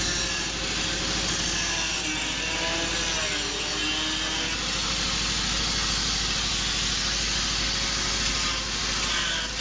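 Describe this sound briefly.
Handheld angle grinder cutting through the sheet-metal cab of a pickup.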